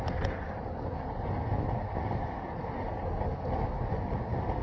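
Steady wind rush over a handlebar-mounted action camera, mixed with the rolling rumble of road-bike tyres on asphalt at speed. Two brief high-pitched chirps come near the start.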